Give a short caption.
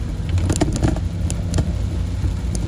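Car driving through heavy rain, heard from inside the cabin: a steady low rumble of engine and tyres on the wet road.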